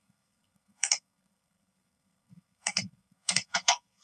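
Computer mouse clicks: a single click about a second in, then a quick run of about five clicks from about three seconds in.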